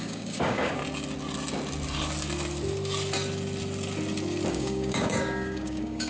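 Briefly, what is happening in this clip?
Food sizzling in a stainless steel saucepan on an induction hob, with a metal spatula clinking and scraping against the pan.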